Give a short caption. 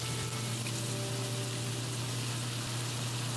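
Ground pork, onion and corn sizzling steadily in a frying pan, over a steady low hum.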